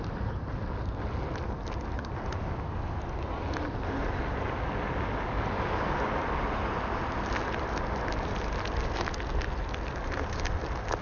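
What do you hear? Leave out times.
Outdoor noise.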